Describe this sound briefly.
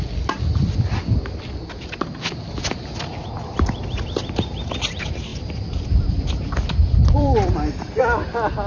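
Tennis being played on an outdoor hard court: sharp pops of the ball off racket strings and bouncing on the court, with quick shoe steps in between.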